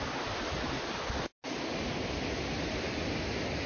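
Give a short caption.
Steady rushing of stream water.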